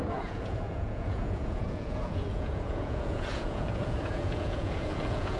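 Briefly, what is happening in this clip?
Expedition Everest's Vekoma steel roller coaster train running on its track as it climbs the lift hill.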